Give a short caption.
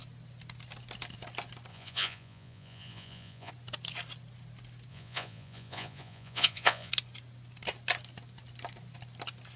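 Knife blade carving a bar of white soap: short, crisp scrapes and crunches as flakes and crumbs break off.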